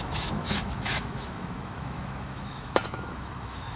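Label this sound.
spray can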